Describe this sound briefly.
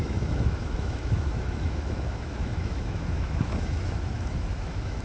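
Jeep engine running with a steady low rumble, with wind buffeting the microphone.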